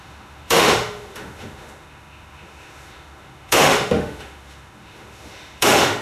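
Corded electric staple gun firing staples through chicken wire into a wooden frame: three sharp shots, about half a second in, about three and a half seconds in and about five and a half seconds in, the last followed by a couple of softer knocks.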